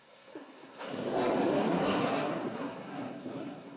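A roomful of people pushing back wooden chairs and getting to their feet together. The noisy shuffle and scrape starts about a second in, swells, then fades.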